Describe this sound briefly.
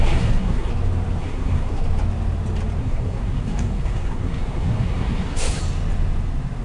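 1995 Hino Rainbow city bus heard from inside the cabin while driving: a steady low diesel rumble.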